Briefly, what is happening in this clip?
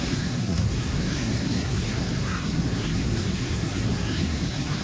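Steady low outdoor rumble.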